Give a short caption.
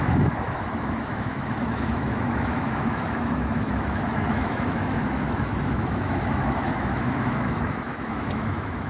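Street traffic: cars driving on the road alongside, a steady traffic hum.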